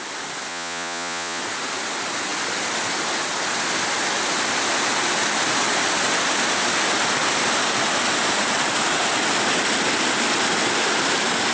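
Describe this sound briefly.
Rocky stream rushing and splashing over boulders in whitewater.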